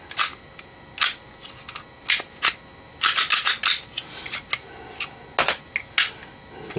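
Sharp, irregular metallic clicks and clacks from a Kahr CW9 pistol's slide and firing pin stop being wiggled and worked into place by hand during reassembly, with a quick cluster of clicks a little past the middle.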